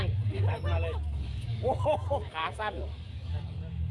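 People talking in Thai over a steady low rumble.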